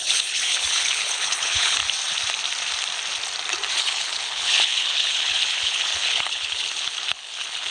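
Salted, turmeric-rubbed tuna pieces sizzling loudly as they fry in hot oil in a metal kadai. The sizzle starts as the fish goes into the oil and cuts off suddenly near the end.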